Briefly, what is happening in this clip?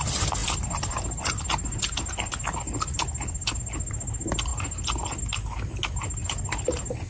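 Chewing and lip-smacking of people eating chili-coated fried chicken: scattered soft, wet clicks and smacks.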